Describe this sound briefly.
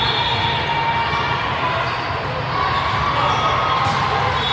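Busy indoor volleyball hall: a steady din of many distant voices echoing in the large room, with balls bouncing on the hard court floor and a few short high squeaks.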